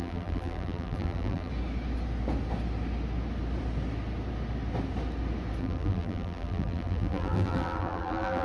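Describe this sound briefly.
Subway train running through a tunnel, heard from inside the front car: a steady low rumble of wheels and running gear.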